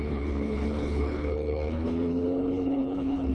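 Triumph Daytona 675's three-cylinder engine through a loud aftermarket sport exhaust, running at low revs. The engine note rises a little about halfway through and then holds steady.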